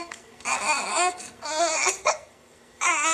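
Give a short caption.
Newborn baby fussing.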